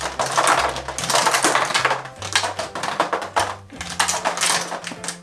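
Plastic magnetic alphabet letters clattering as they are pulled off a magnetic board and drop into its plastic tray: a dense run of quick clicks and rattles.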